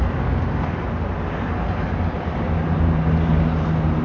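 Steady low rumble of city traffic, with a vehicle engine's steady low hum coming in about three seconds in.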